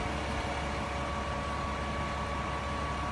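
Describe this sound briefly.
Fire truck's diesel engine idling steadily, a constant low hum with a steady high whine over it.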